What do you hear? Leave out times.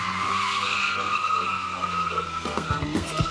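Car tyres squealing steadily as a Toyota hatchback is slid around a cone, with the engine revving underneath.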